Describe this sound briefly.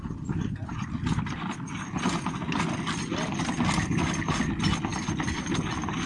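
Horse trotting in harness and pulling a carriage.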